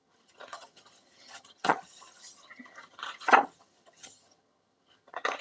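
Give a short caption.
Pages of a photo book being turned and smoothed by hand: paper sliding and rustling.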